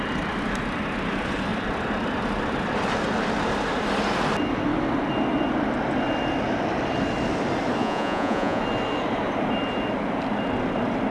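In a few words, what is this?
reversing alarm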